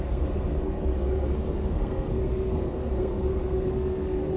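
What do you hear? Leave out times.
Yurikamome rubber-tyred automated guideway train running between stations, heard from inside the front car.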